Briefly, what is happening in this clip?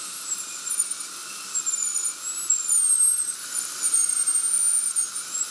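High-speed dental handpiece with a bur cutting tooth enamel: a steady high whine whose pitch wavers as the bur bears on the tooth.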